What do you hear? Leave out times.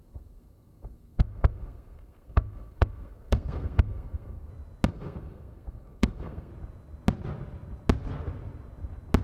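Aerial firework shells bursting.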